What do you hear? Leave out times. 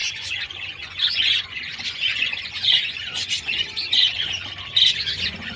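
Several budgerigars in a cage calling without pause: a dense stream of short, high chirps and chatter.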